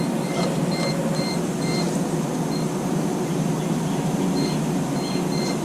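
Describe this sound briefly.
Electric motor of a scale RC crawler truck, whining in short high-pitched spurts as it is throttled in stops and starts up a pile of wood chips.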